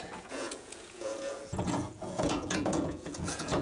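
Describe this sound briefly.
Metal parts of a Vaillant gas boiler being handled.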